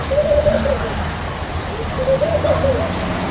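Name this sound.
dove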